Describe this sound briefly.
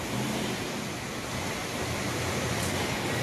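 Centrifugal-supercharged V8 on an engine dyno making a full-throttle pull, its pitch climbing steadily toward about 6,500 rpm under 13 psi of boost.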